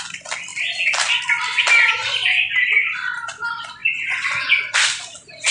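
Small birds chirping and twittering, with a few sharp clicks, the loudest about five seconds in.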